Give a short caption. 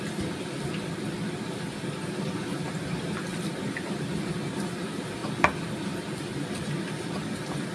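Stone pestle crushing fried potatoes in a stone mortar.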